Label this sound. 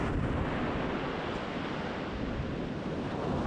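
ocean waves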